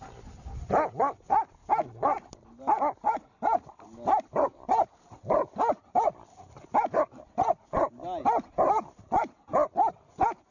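Two shepherd dogs, one a German Shepherd, barking at their handler on command in the bark-and-hold (облайка) guard-training exercise. The barks are short and sharp, about two or three a second, and start about a second in.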